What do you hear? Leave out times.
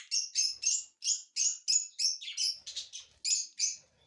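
A flock of budgerigars chirping in fast, dense runs that stop and start.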